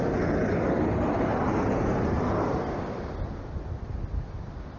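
Ocean surf washing up a sandy beach: a wave swells in over the first few seconds, then fades away as it runs back. There is some wind on the microphone.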